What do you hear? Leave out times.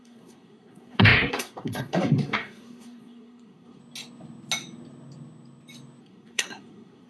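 Kitchen clatter: dishes, glass and cutlery clinking and knocking in scattered bursts over a steady low hum.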